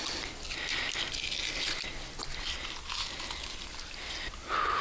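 Knife filleting a rainbow trout on the ice: faint crackling, tearing sounds and small ticks as the blade slices the fillet away from the fish. About five seconds in comes a brief, louder hiss with a faint tone.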